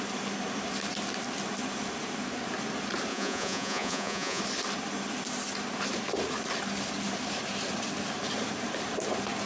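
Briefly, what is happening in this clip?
Cardboard shipping box, packing and paper handled by hand: a few short knocks and taps.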